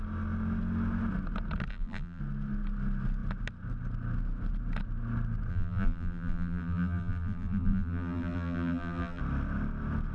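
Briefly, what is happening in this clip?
Motorcycle engine running under way, heard from a camera mounted on the bike, its pitch stepping up and down through throttle and gear changes on a winding road, over a steady rush of wind and road noise.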